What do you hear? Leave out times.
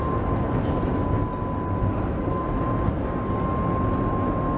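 Tram running, heard from inside the passenger car: a steady rumble of wheels on the rails with a constant whine above it that wavers slightly in pitch, and a few light clicks.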